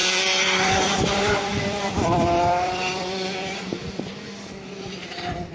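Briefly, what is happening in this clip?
Go-kart engines running at racing speed.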